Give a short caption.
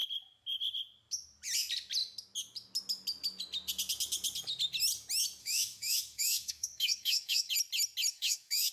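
Caged long-tailed shrike (cendet) singing non-stop.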